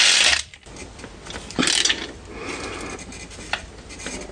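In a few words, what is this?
cordless ratchet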